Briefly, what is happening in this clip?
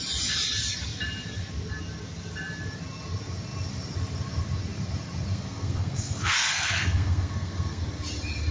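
Norfolk Southern GE ET44AC diesel locomotive passing close by, its engine and wheels making a continuous low rumble.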